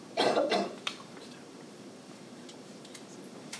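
A person coughing, two quick coughs close together about half a second in, followed by a sharp click and a few faint ticks over quiet room tone.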